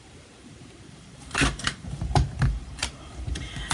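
Hard plastic clicks and taps from stamping tools being handled: quiet for the first second and a half, then one sharp click, a few lighter taps, and another sharp click near the end.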